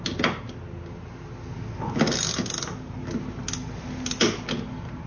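Hand ratchet clicking as a nut is tightened onto a starter solenoid terminal stud: scattered single clicks and one fast run of clicks about two seconds in.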